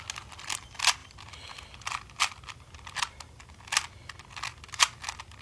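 A 3x3 Rubik's Cube being scrambled by hand: its plastic layers turn with quick, irregular clicks, about two a second.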